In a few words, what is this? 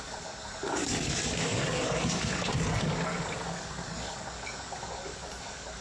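pouring water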